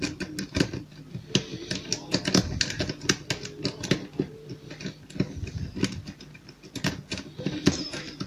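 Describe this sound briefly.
A lock pick raking a brass pin-tumbler lock cylinder: rapid, irregular metal clicking and scraping as the rake is scrubbed in and out over the pins.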